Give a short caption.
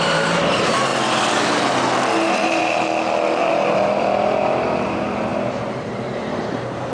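Two Mustang V8s drag racing: engine sound at the line.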